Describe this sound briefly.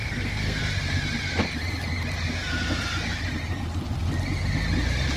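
Off-road GAZ Volga on 39-inch tractor tyres, engine revving up and down under load as its wheels dig through mud, with a high whine gliding along with the engine.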